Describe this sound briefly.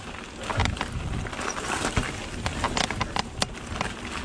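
Mountain bike riding over a rough dirt forest trail: a continuous tyre rumble with irregular clicks, knocks and rattles from the bike over bumps and roots.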